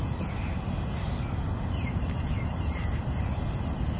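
Birds calling several times, short falling calls, over a steady low rumble of wind on the microphone.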